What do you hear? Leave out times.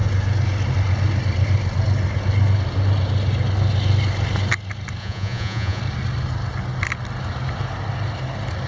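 Amtrak passenger train pulling away: the steady low rumble of its diesel locomotive and wheels on the rails, slowly fading as it recedes, with three short sharp clicks along the way.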